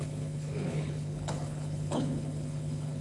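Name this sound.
taps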